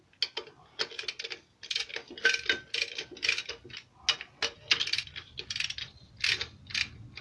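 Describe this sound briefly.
Socket ratchet clicking in runs as it is swung back and forth on the flywheel bolts of a Peugeot 504 diesel engine.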